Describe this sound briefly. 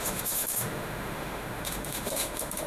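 Light scraping and clicking of small hand work at a modelling bench.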